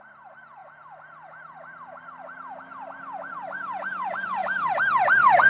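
Emergency-vehicle siren in a fast yelp, about four falling wails a second. It grows steadily louder, peaks near the end, then fades, while its lower tone dips in pitch as it passes.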